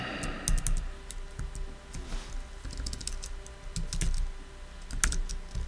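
Computer keyboard typing: scattered, irregular key clicks with short pauses between them.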